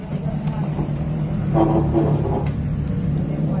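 A motor vehicle's engine running steadily and growing slightly louder, with a brief voice about two seconds in.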